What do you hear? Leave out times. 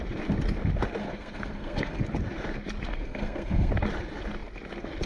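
Mountain bike ridden uphill on a dirt trail strewn with leaves and roots: steady tyre and trail noise with irregular thumps and sharp clicks as the bike rattles over bumps.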